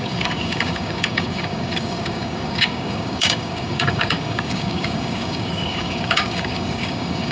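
Scattered light clicks and taps of a socket wrench on the bolts holding the air cleaner backing to a Briggs & Stratton Quantum mower engine as they are loosened and removed, the loudest about three seconds in.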